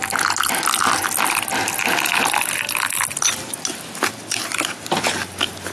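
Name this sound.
pouring liquid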